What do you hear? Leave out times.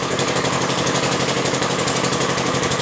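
Stationary engine driving a garage air compressor, running steadily with a rapid, even chugging beat.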